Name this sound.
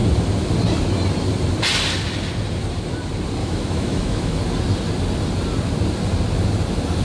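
wind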